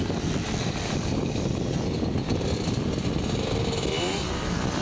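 Dirt bike engine running on a motocross track, its pitch rising and falling with the throttle near the end.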